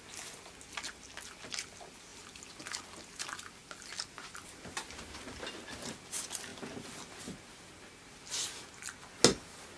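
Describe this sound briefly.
Kai Ken dogs biting and chewing hand-fed treats.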